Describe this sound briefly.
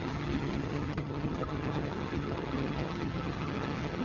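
Go-kart engine running continuously as the kart is driven around the track, heard from the driver's seat over a dense low rumble.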